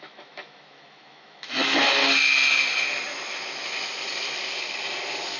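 Stick blender motor switched on a couple of seconds in and running steadily as it mixes cold-process soap batter in a plastic bucket, after a few light clicks.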